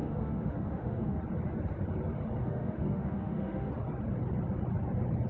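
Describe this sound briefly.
Double-decker bus engine and road noise heard from inside on the upper deck.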